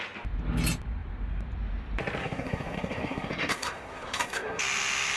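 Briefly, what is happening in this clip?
Construction-site sounds in quick succession: a mini-excavator's engine rumbling as its bucket digs sand.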